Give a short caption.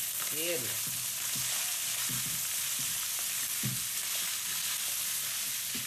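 Meat sizzling steadily as it fries in oil in a pan, with a few scrapes and knocks of a spoon stirring it.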